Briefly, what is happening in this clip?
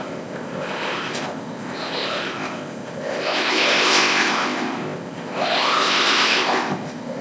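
Electric drive motors of a homemade four-wheel RC car whirring in repeated bursts as the wheels are driven back and forth, six bursts of different lengths.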